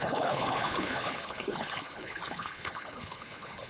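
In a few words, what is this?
kayak paddle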